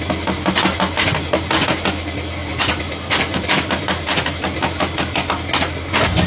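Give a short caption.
Rapid, irregular clicking and tapping in bursts of several quick strokes, with short pauses between bursts.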